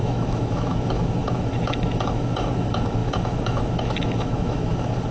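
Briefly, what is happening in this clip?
Scattered small clicks and taps of a precision screwdriver working screws out of a laptop's metal bottom panel.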